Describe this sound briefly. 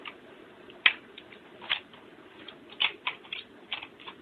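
Clicky Cherry MX Blue mechanical keyboard keys pressed at random by a baby's hands, giving faint scattered sharp clicks in irregular clusters with short gaps between.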